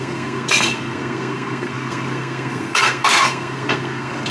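Metal utensil scraping and clinking against a cooking pot in a few short strokes, over a steady low hum.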